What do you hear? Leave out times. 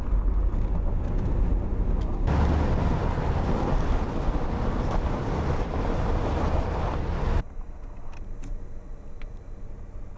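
Dodge 1500 pickup truck driving on a snowy dirt track, heard from inside the cab: a steady low rumble of engine and tyres.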